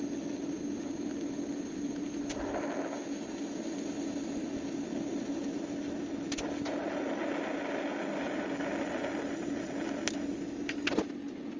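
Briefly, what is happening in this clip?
TIG welding arc running with a steady buzzing hum, joined now and then by a faint crackle.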